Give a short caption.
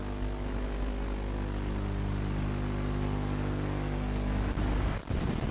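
Steady buzz made of many fixed tones from a QAV210 FPV racing quadcopter in flight, heard through its analog video link.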